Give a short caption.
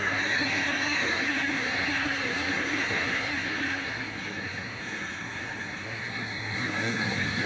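Static hiss from the speaker of a 1970s KMC black-and-white tube TV tuned to no station, over a low mains hum. The set is running on a dim-bulb current limiter.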